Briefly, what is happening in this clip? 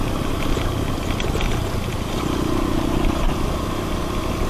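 Single-cylinder Suzuki DR enduro motorcycle engine running steadily while riding on a dirt track, with a steady hiss and occasional light clicks and rattles.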